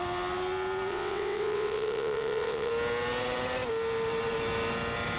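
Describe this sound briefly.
Yamaha R6's inline-four engine at race speed, heard from on board. The engine note climbs and falls with the throttle.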